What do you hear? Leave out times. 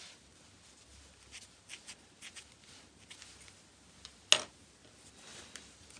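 Brush scrubbing charcoal into paper.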